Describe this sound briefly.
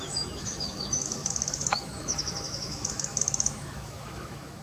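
European goldfinch singing: quick twittering chirps and fast trills of rapidly repeated high notes.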